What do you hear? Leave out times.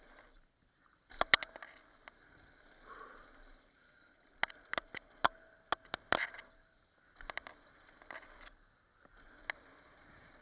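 Mountain bike ridden fast down a dirt trail: a steady rumble of tyres on dirt, broken by many sharp clacks and rattles as the bike hits bumps.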